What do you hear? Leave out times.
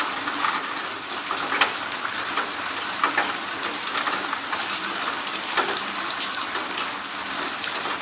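Steady rain falling on wet ground and puddles, with many sharp drop hits.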